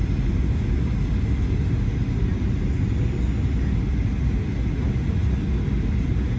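Steady low rumble heard inside the passenger cabin of a Boeing 737-800, from its CFM56-7B jet engines and the airframe, with a faint steady whine above it.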